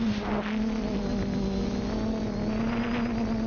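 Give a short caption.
DJI F450 quadcopter's E300 brushless motors and propellers buzzing in flight, heard up close from a camera on the frame.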